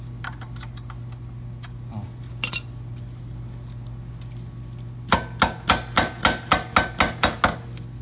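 A quick run of about ten light metal-on-metal taps, roughly four a second, each with a short ring, as a hand tool taps the pivot pin into a Buell XB footpeg and bracket; a few faint clicks of the parts being handled come earlier. The pin is not going home, which seems to be because it catches on the bottom of the peg's return spring.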